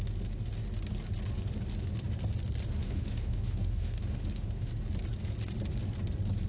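Steady low rumble of a car's engine and tyres on a rain-wet road, heard from inside the cabin while driving.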